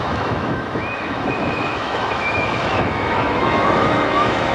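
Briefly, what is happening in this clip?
A car driven hard.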